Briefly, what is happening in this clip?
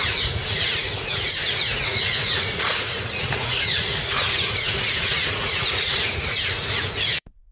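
A nesting colony of cliff swallows calling nonstop: a dense chatter of many overlapping short, high, falling chirps, with a few sharp clicks among them.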